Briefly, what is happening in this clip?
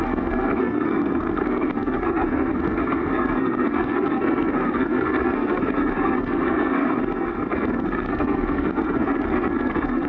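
Steady rushing noise of a dog sled travelling over snow: the sled's runners sliding and wind against a camera in a waterproof case, which muffles it.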